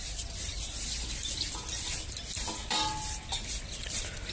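A hand rubbing and spreading an oil-and-flour paste over a thin rolled-out paratha dough sheet: faint, soft rubbing and smearing, with one sharp click near the middle.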